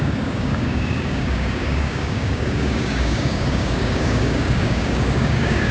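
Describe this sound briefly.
City road traffic: cars and motorcycles passing on a multi-lane street, a steady low rumble that swells and eases as vehicles go by.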